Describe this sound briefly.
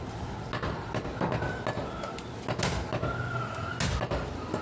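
Heavy cleaver chopping goat meat on a wooden log chopping block.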